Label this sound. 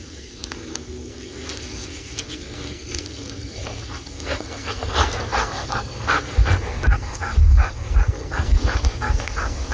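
dog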